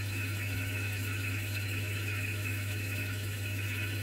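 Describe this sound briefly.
Miele dishwasher taking in its water supply, heard from inside the wash tub: a steady hiss of inflowing water over a steady low hum.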